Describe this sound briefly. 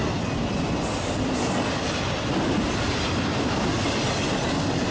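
Intermodal freight train of well cars loaded with containers and highway trailers rolling past, its steel wheels on the rails making a steady, loud rumble and clatter.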